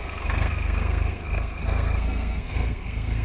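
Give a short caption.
Diesel engines of a JCB backhoe loader and a tractor running steadily while the backhoe digs soil and loads it into the tractor's trailer.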